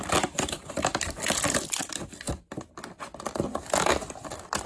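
Cardboard toy-box packaging handled by hand: small cardboard doors pulled out of their slots, with irregular crackling, tapping and rustling of card and plastic, and a brief lull a little past halfway.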